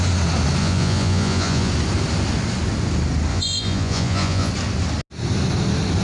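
Tour coach's diesel engine running close by, a steady low hum. About three seconds in, a short high horn toot sounds, and the sound cuts out for an instant near six seconds before the engine noise resumes.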